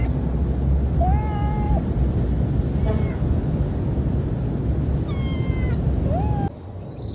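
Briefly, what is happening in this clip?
Cats meowing repeatedly: about a dozen drawn-out meows, each falling in pitch.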